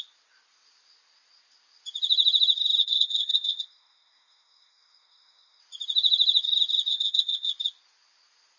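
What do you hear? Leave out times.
Cricket chirping.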